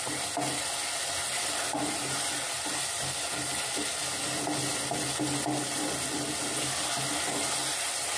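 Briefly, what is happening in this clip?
Onion-tomato masala with ground spices sizzling in oil in a metal pot while a wooden spoon stirs it: a steady sizzle with irregular knocks of the spoon against the pot.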